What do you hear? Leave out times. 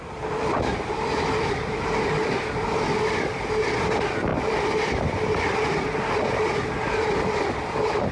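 A Great Western Railway Intercity Express Train passing close by, loud.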